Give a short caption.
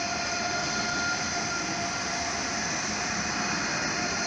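An ICE 3 high-speed trainset pulls slowly into a station platform, with a steady whine of several held tones over the rolling noise.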